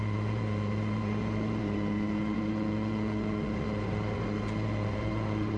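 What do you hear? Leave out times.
Lawn mower engine running steadily at constant throttle while mowing, with an even, unchanging hum.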